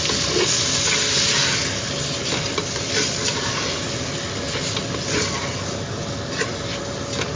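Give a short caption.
Chunks of meat frying in oil in a stainless steel pot, sizzling steadily while a spatula stirs and scrapes them.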